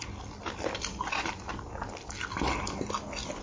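Close-miked eating of sushi hand rolls: quiet, scattered wet mouth clicks and chewing, with a couple of louder bites about a second in and just past halfway.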